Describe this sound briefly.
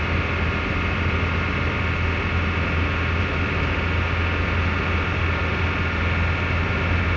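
Steady drone of a vehicle driving at highway speed, heard from inside the cab: a strong low engine hum under road and tyre noise.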